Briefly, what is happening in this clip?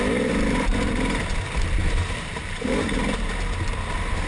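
Dirt bike engine running under load.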